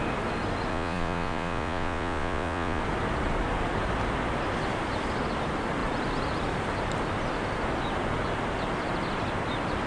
Schloßberg, Graz, Österreich - Car-alarm, clocktower and church-bells at 7 oclock
The internal condenser-mics of my fieldrecorder (H4N Pro) were used. The device stood on the stonewall around the clocktower on a small stand and pointed south-west.
It was a sunny morning, which was particularly silent at first, because of the corona-virus lockdown. All of a sudden the alarm of a car standing somewhere far away began to beep loudly, and the noise overlaid the whole area around the "Schlossberg" and "Hauptplatz". Shortly after the alarm had stopped the curch-bells of Graz began to ring at 7 o'clock in the morning, together with the bells of the clocktower immediately behind me. After the churches went quiet again, I stopped the recording.
Steiermark, Österreich